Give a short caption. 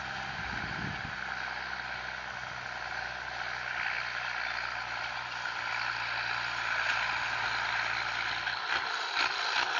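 New Holland 7840 tractor's diesel engine running steadily under load while it pulls an 18-disc harrow through dry soil.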